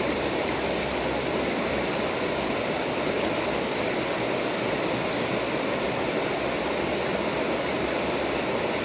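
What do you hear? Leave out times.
Shallow river flowing over a stony bed: a steady, even rushing of water.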